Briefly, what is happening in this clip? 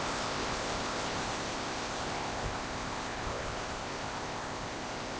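Wind blowing steadily as a broad, even rush with no howling tone.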